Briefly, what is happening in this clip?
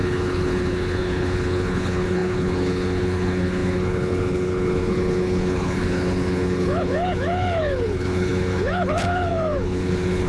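Honda Vario scooter's single-cylinder engine held at full throttle at high speed, a loud, steady drone that barely changes pitch, with wind rush on the microphone.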